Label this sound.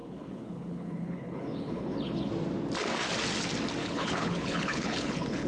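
water splash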